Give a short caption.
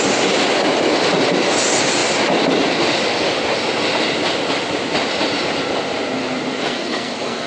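Seibu 2000-series electric train pulling out and passing close by, its traction motors whining upward in pitch as it speeds up, with wheels knocking over rail joints.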